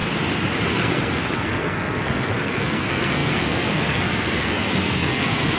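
Water from a concrete dam spillway pouring down and splashing into the river below, a steady rushing.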